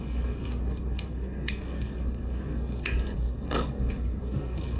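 A small plastic hot sauce packet being bitten and torn open with the teeth, giving a few faint, scattered crinkles and clicks over a low steady hum.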